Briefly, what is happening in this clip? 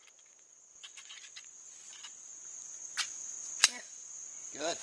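Glock 17 9mm pistol fired as fast as the trigger can be pulled from a 50-round drum magazine.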